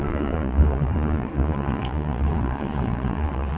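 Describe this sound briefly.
Low, steady drone of the marine diesel engines of a small cargo ship and its pilot boat manoeuvring across the river, with wind rumbling on the microphone.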